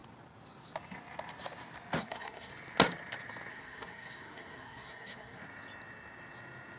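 Handling noise from an interactive plush toy puppy: a run of light clicks and knocks, the loudest a single sharp click about two and a half seconds in, after which a faint steady high hum carries on.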